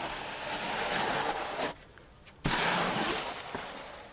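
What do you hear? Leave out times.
Steel notched trowel scraping adhesive mortar across a mineral wool insulation board.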